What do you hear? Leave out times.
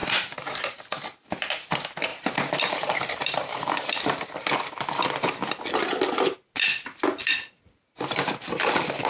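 Irregular bursts of rustling, crinkling and light clattering from a cardboard box and plastic bubble-wrap packaging being handled as a multimeter, its test leads and manual are unpacked.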